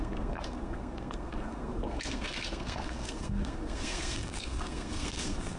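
A person chewing beef tapa close to the microphone, with many small wet mouth clicks that get busier in the second half.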